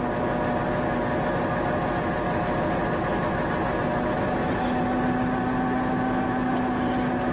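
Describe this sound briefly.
Diesel locomotive's engine idling steadily at close range, a steady hum with several held tones.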